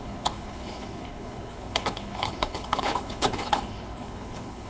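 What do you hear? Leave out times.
Scattered light clicks and taps of sheet metal as a switching power supply's fan cover is handled and fitted onto its housing. A faint steady hum runs underneath.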